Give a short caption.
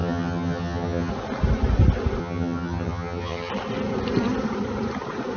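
Many honeybees buzzing around an open hive and a frame crowded with bees, a steady hum of one pitch with overtones.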